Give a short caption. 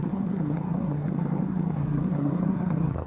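2018 KTM 790 Duke's parallel-twin engine and stock exhaust under way, its pitch rising and falling with the throttle.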